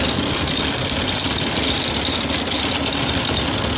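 ATV (quad bike) engine running steadily while it is ridden fast.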